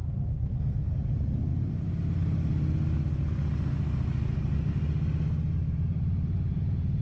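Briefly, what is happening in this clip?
Harley-Davidson motorcycle engine running steadily under way.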